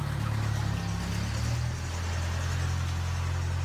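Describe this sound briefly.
Zoo train locomotive engine running with a loud, low drone as the passenger cars roll along.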